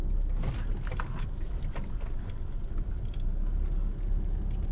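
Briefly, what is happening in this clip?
4x4 vehicle driving on a rough track.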